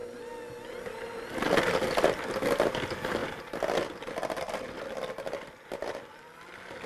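Electric hand mixer running, its beaters whipping cream in a stainless steel bowl and breaking hardened chocolate drizzle into fine pieces. A steady motor hum, with louder, uneven churning between about one and a half and four and a half seconds in.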